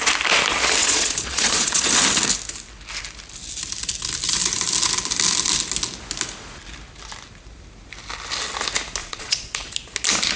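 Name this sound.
plastic bag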